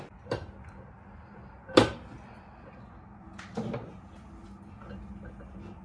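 Handling noise from a leather handbag being moved and touched: a few scattered soft knocks and taps, with one sharper knock about one and a half seconds in.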